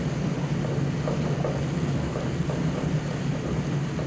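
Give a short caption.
Steam locomotive passing.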